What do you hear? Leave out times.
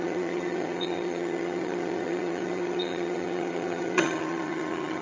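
Stat Fax chemistry analyzer's pump motor humming steadily as it reads a glucose sample on a machine with a vacuum leak error.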